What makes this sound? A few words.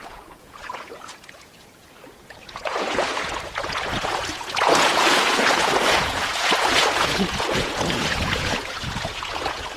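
water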